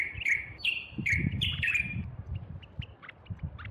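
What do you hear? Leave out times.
Common bulbul singing.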